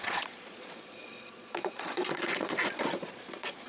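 Handling noise on a workbench: irregular light clicks, taps and rustles. A few come near the start and a denser run follows from about one and a half seconds in.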